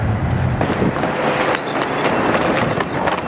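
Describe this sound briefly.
Footsteps in boots and a wheeled suitcase rolling over pavement and tile, with many sharp clicks and knocks from the wheels and steps. A steady noise of street traffic runs underneath.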